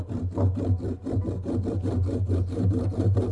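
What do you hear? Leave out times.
Kitchen knife scraping the skin off a burdock root on a cutting board.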